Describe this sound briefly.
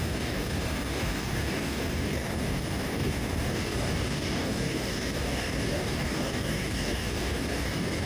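Steady rushing of the Brooks River's rapids and falls, an even noise with no breaks.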